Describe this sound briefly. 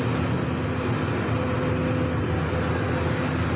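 Diesel engine and hydraulics of a Sumitomo SH350HD hydraulic excavator running steadily under load while it holds a suspended crusher drum, a constant rumble with a steady hum over it.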